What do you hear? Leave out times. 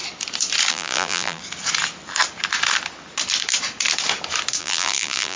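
Clear plastic cello packaging crinkling and crackling in short, irregular bursts as hands handle it.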